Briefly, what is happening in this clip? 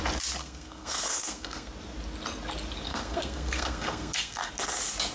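Close-miked eating of spicy black bean instant noodles (jjajangmyeon): steady wet chewing and smacking of the mouth, broken by a few short, louder slurps as noodles are sucked in.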